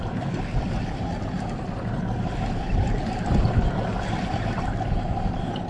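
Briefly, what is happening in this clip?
Spinning reel being cranked steadily to retrieve a lure, a continuous slightly wavering whir, over wind buffeting the microphone and sea slapping at the boat.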